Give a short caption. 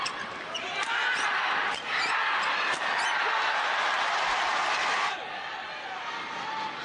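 Badminton rally: a series of sharp racket-on-shuttlecock hits and court impacts over a large arena crowd.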